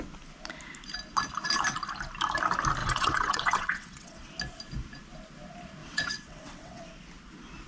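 Paintbrush being rinsed in a jar of water, with a stretch of swishing from about two to four seconds in, scattered light clinks, and one sharper tap a little after six seconds.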